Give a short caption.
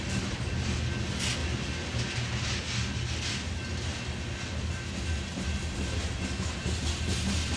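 Empty hopper cars of a Union Pacific rock train rolling past close by.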